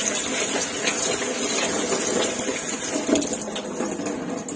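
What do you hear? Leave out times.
Tap water running over a head of cabbage being washed by hand and splashing into a stainless steel sink. The water sound is steady.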